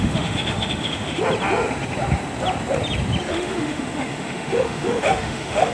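A dog barking at intervals, with a quick run of bird chirps near the start.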